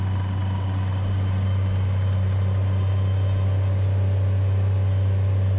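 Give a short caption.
Bobcat MT85 mini track loader's diesel engine running steadily.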